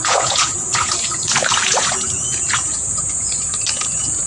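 Water splashing and dripping as a hooked fish is pulled out of the stream on a pole: several short splashes in the first two seconds, then a few faint drips. A steady high-pitched insect buzz runs underneath.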